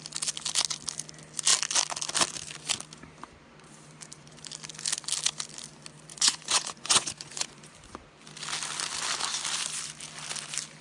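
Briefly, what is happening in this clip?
Foil wrappers of football card packs crinkling and tearing as they are ripped open by hand, in irregular bursts.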